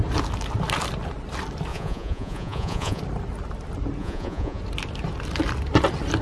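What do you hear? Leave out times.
Clear slime mixed with snowflake-shaped sequins being squeezed and kneaded by hand, giving crunchy, crinkly crackles in irregular bursts.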